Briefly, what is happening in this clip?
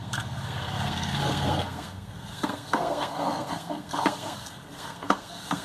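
Wooden spatula stirring and scraping a thick, sticky mix of jaggery syrup, sesame seeds and peanuts in a non-stick pan.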